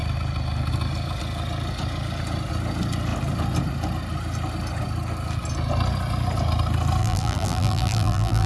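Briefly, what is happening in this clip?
A 4x4 pickup's drive running under load as it drags a tree stump on a chain over dirt, with a wavering whine above a low rumble.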